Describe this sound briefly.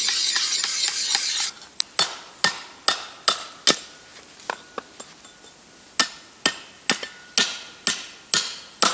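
Steady rasping as something is rubbed and worked over by hand, likely sanding or polishing the cleaver.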